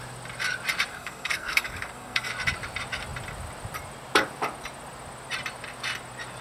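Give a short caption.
Metal tools clinking, scraping and ticking against a trailer wheel hub as the wheel is fitted and its lug nuts are turned by hand with a wrench.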